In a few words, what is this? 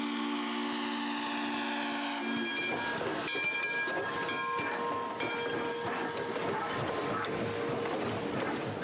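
steam train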